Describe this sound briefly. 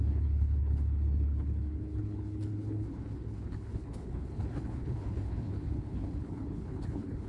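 Car heard from inside the cabin at highway speed: engine drone and road noise.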